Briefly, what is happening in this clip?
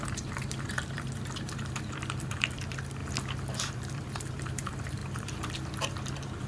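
Two small dogs eating soft salmon food from bowls: faint wet licking, lapping and chewing, with many small clicks of tongue and teeth.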